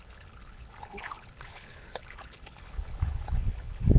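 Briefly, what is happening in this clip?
Hands working wet mud and muddy water: scattered small squelches and splashes.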